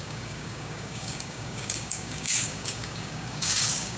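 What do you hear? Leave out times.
Small scissors snipping through crocheted locs at the root.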